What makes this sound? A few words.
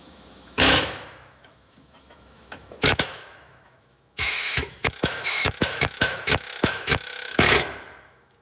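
air hammer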